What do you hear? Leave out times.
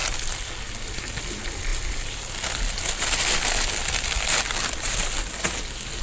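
Scallops sizzling in their shells on the coals, a crackling hiss with irregular pops, mixed with the crunch of a knife cutting through a crusty baguette.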